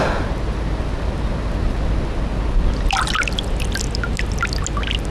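A hand moving in shallow river water while pushing a stone down onto the fishing line on the riverbed: small splashes and drips, bunched about two and a half seconds in and then scattered as the hand comes out of the water. A short hiss at the very start.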